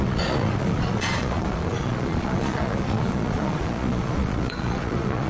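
Dishes and utensils clinking at a table, a few light knocks and one sharp, ringing clink about four and a half seconds in, over a steady background hiss.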